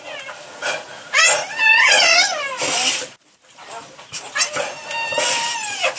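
Newborn Saint Bernard puppies crying while they nurse: high, wavering, meow-like squeals, a long bout about a second in and another near the end.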